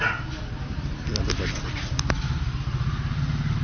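An engine idling steadily with a fast low pulse that grows a little stronger after about a second, with a few sharp clicks near the middle.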